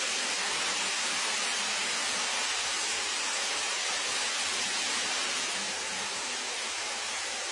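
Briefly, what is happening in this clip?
A steady, even hiss.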